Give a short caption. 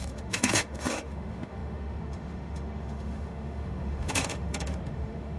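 Scania R 730's 16-litre V8 diesel running steadily under way, heard from inside the truck cab as a continuous low drone.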